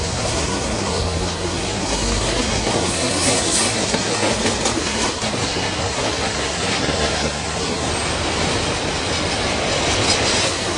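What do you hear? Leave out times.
CSX freight train's cars rolling steadily past close by, ending with double-stack container cars: a continuous rumble of steel wheels on the rails with clickety-clack over the rail joints. Faint high wheel squeal comes and goes.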